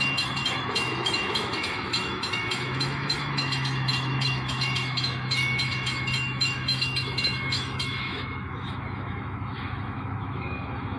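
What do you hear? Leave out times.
Railroad crossing warning bell dinging rapidly and evenly while the crossing gates lower.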